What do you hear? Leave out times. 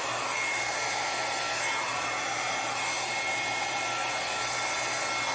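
Small hand-held hair dryer blowing steadily with a faint whine, pushing wet acrylic paint across a canvas in a Dutch pour.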